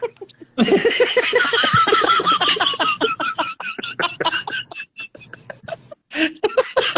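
Men laughing, starting about a second in and running on in choppy runs of short pulses, heard through the compressed audio of a phone's live video call.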